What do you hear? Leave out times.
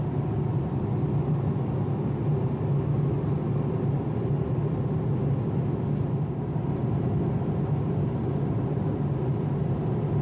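Airliner cabin noise inside a Boeing 787-9: the steady, low-pitched noise of the engines and airflow, without change.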